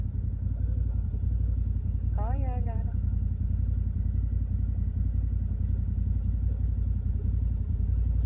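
A side-by-side UTV's engine running in a low, steady rumble. A brief voiced exclamation comes about two and a half seconds in, and a fainter one near the end.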